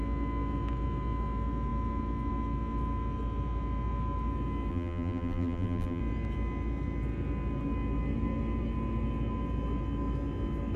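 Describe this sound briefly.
Airliner jet engines heard from inside the passenger cabin while climbing after takeoff: a loud, steady drone with a thin, steady whine above it.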